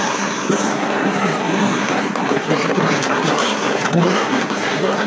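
Ice hockey play: skate blades scraping and carving on rink ice, with short stick and puck clacks, and one sharp knock a little past three and a half seconds in.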